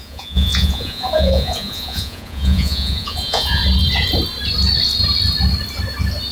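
Fingers squishing and mixing curd rice on a steel plate, in irregular wet, sticky squelches, mixed with close-up chewing.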